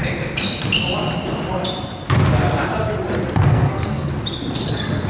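Basketball game sounds on a hardwood gym floor: a ball bouncing with a few sharp thumps, and many short high-pitched sneaker squeaks as players cut and stop.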